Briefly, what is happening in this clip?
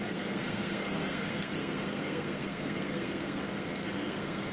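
Steady airliner cabin noise inside a Boeing 777-200ER taxiing after landing: an even rush of cabin air with a low hum and faint steady whining tones.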